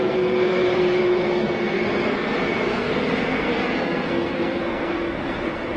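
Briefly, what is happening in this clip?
Boeing 777-200 airliner's twin turbofan engines passing low overhead on final approach.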